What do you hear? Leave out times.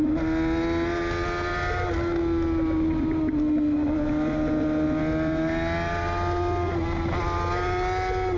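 Sport motorcycle engine running hard at high revs, its pitch climbing and easing several times with the throttle through the curves, over a steady low rush of wind.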